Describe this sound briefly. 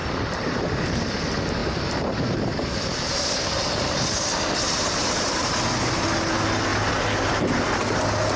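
Scania R520's 16-litre V8 diesel engine idling steadily.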